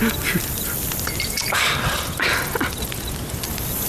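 A campfire crackling with small scattered clicks, a brief rush of noise near the middle, and two short animal-like calls soon after.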